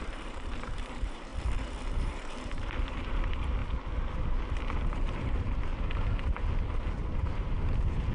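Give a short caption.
Mountain bike being ridden along a trail: a steady rumble of tyres on the ground and wind on the microphone.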